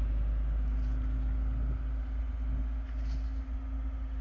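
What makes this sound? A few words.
truck engine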